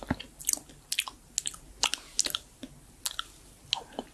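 ASMR mouth sounds: quick, irregular wet clicks and smacks of lips and tongue, several a second, made on a spoon held in the mouth in mimed eating.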